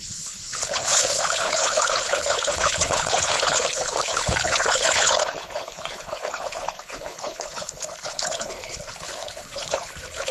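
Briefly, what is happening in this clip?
Bean curry sloshing and bubbling as it is stirred with a wooden stick in an aluminium pressure-cooker pot on a wood fire.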